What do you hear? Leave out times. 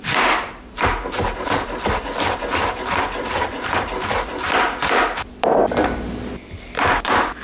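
A knife chopping bell peppers on a wooden cutting board.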